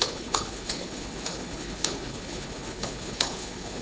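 Chalk on a blackboard while words are written: faint, irregular ticks and taps as the chalk strikes and lifts for each letter.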